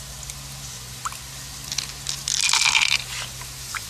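A short crunching, crackling sound a little past halfway, with a few faint clicks around it, over a low steady hum.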